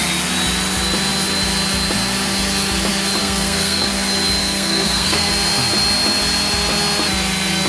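Metabo electric orbital sander running steadily, sanding an aluminium motorcycle engine cover, with a steady hum and a thin high whine. It comes in suddenly near the start.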